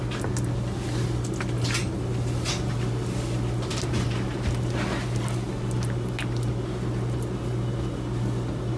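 Soft, squishy scrapes and a few light clicks of a spoon spreading shredded chicken-mayonnaise filling over a slice of sandwich bread, over a steady low hum.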